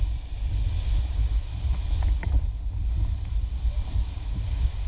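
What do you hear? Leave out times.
Whitewater of a big rapid rushing around an inflatable raft, heard through an action camera's microphone as a heavy, rough low rumble.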